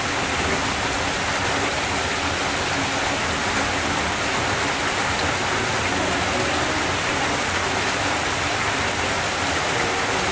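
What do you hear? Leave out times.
Water pouring from a boulder waterfall and a raised spa's spillover into a swimming pool, a steady splashing rush.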